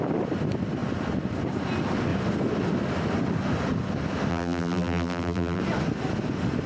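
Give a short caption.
Sightseeing boat under way on a river: a steady low engine-and-water noise with wind on the microphone.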